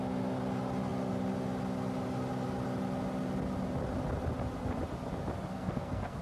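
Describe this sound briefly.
Tow boat's engine running steadily under way while pulling a wakeboarder.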